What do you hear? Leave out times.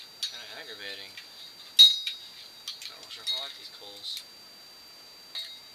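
A hookah being handled.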